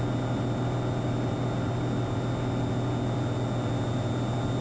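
Steady drone of a Piper Malibu Mirage's turbocharged six-cylinder piston engine and propeller heard inside the cabin in flight, an even rushing noise over a constant low hum.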